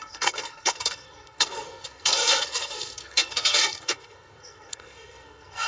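Crushed-stone railway ballast being shovelled and packed under a sleeper: stones clinking and crunching in a series of sharp scrapes and knocks, busiest around the middle, stopping a little over three and a half seconds in.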